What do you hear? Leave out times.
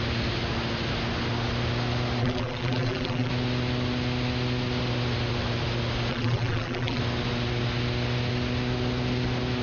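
Cessna 180's six-cylinder engine and propeller running at a steady, unchanging pitch in flight, heard through heavy wind rush on a microphone mounted outside under the wing.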